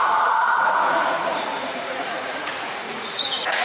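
A rushing whoosh swells and fades over the first second and a half, then a table tennis ball clicks on the table and bat, with the sharpest click near the end.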